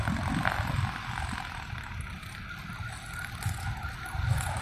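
Busy road traffic of cars and motorcycles passing, mixed with a Honda GX35 four-stroke brush cutter running on nylon line as it trims grass along the curb.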